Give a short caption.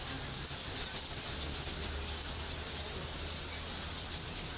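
Dense, continuous high-pitched chittering of a large bat colony roosting in a cave, over a low steady rumble.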